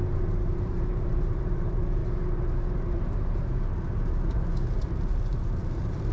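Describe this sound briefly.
Steady road and engine rumble inside a Honda City's cabin at highway speed, with rain on the windshield.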